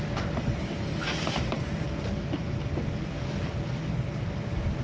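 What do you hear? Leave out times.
Low, uneven rumble of wind on the microphone with a faint steady hum under it. Rustling and a few soft clicks come from a towel on a cooler lid being smoothed and a lingcod being turned over on it.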